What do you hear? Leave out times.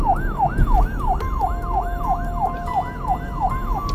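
Police car siren cycling between a fast yelp and slower falling wails.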